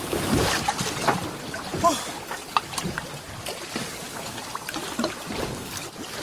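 Wind on the microphone and choppy water around a small open boat: a steady noisy rush with scattered knocks.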